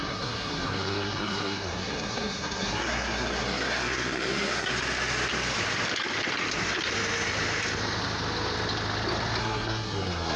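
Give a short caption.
Komatsu WA100M compact wheel loader's diesel engine running under load while it digs and lifts sand, its pitch stepping up and down several times as the engine speed changes.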